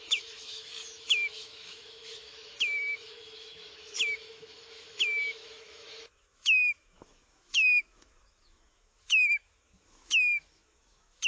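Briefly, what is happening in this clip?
Common redshank calling.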